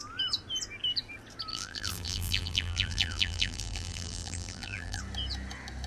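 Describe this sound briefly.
Several birds chirping and tweeting in many short calls that sweep up and down in pitch.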